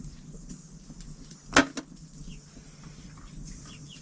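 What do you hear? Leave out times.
Chickens clucking now and then.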